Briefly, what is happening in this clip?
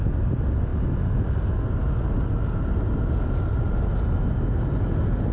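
Motorcycle on the move: engine running under a steady rush of wind noise on the microphone.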